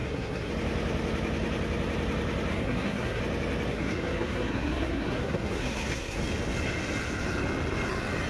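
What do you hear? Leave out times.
A 109-year-old belt-driven circular sawmill running under a steady engine drone.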